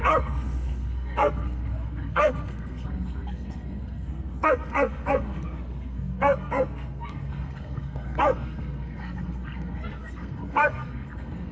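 A dog giving short, high yips, about ten in all: some single, some in quick runs of two or three.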